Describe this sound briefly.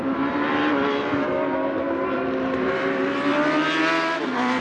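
Ford Cosworth DFL V8 of a Tiga GC289 Group C2 racing car running at speed on track. The engine note eases down.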